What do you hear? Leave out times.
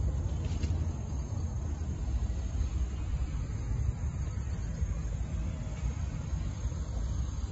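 Summer pond-side ambience.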